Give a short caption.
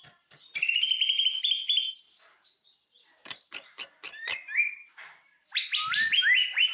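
Male green leafbird (cucak ijo) singing.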